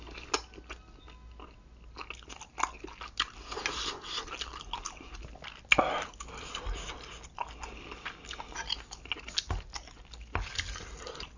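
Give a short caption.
Close-up eating sounds of a spicy sundae and gopchang hot pot with rice: wet chewing and smacking, with short sharp clicks throughout and a few longer slurps.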